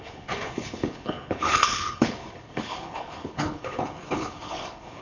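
A large sheet-metal panel being handled against a bead roller: irregular knocks and rattles of thin metal, with one louder ringing clang about one and a half seconds in.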